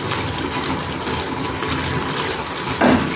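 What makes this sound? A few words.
simmering curry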